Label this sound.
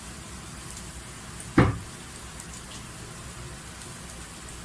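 frying garlic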